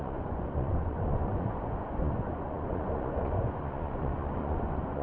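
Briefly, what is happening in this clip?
Ocean surf breaking along the beach: a steady rush with heavy low rumble that swells and eases slowly, mixed with wind on the microphone.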